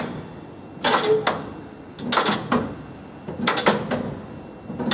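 Rail car handbrake wheel being turned in short strokes, its ratchet and pawl clattering in four brief bursts about a second and a half apart.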